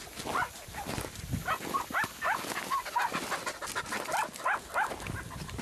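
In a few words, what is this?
dog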